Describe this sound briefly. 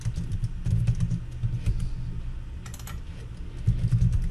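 Typing on a computer keyboard: irregular runs of quiet key clicks, over a low hum.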